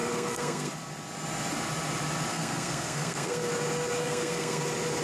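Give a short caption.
Stepper motors of a delta 3D printer and its Z-mirroring linear axis whining as the carriages move, a steady mid-pitched tone over a steady hum.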